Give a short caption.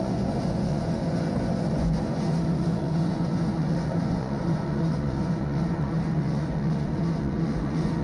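Wengernalpbahn electric rack-railway train running steadily, a constant low hum from its drive over the rumble of the wheels on the track.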